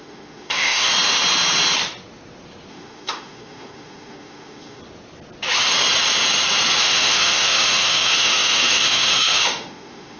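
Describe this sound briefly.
Cordless drill running into wood in three bursts.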